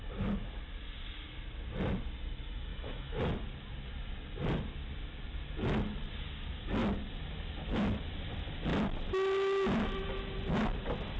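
LMS Black Five two-cylinder 4-6-0 steam locomotive 45305 pulling away under load, its exhaust beats quickening from roughly one every one and a half seconds to about one a second. A short whistle blast sounds about eight and a half seconds in.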